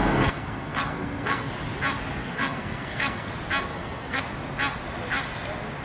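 A goose honking in a run of nine short, evenly spaced calls, about two a second, then stopping. A brief rush of wind noise at the very start.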